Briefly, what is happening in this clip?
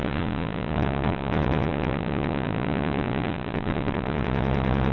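A small engine running steadily.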